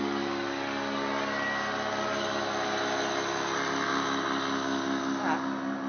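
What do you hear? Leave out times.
Powered paraglider's engine and propeller droning overhead, a steady buzz whose pitch bends briefly as it passes.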